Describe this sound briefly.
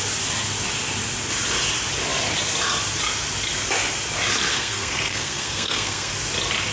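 Sows in metal crates grunting over a steady background hiss and low hum.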